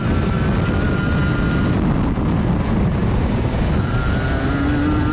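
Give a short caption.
Junior Rotax kart's 125cc single-cylinder two-stroke engine heard onboard at racing speed, revving up in long rising sweeps and dropping back, several times over.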